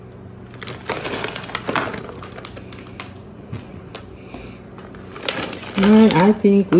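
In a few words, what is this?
plastic bag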